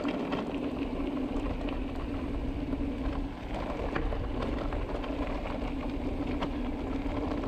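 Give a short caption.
Mountain bike riding along an off-road trail: tyres rolling over the rough surface, the bike rattling and wind rumbling on the microphone, with a steady hum underneath.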